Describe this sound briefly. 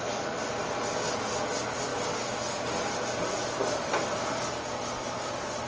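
Fast, continuous scraping strokes of a hand tool working the skin of a raw pork belly, over a steady low kitchen hum.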